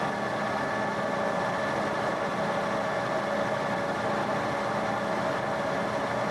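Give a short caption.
Metal lathe running at a steady speed, its drive giving a whine of several constant tones, while a carbide-insert tool turns a small piece of brass stock.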